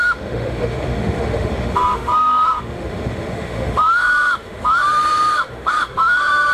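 Steam whistle of a 2-ft-gauge Crown Locomotive Works steam locomotive, sounding two notes together. It gives a few short toots, then from about four seconds in a long, long, short, long sequence, the pattern of a grade-crossing signal. The train's running rumble goes on underneath.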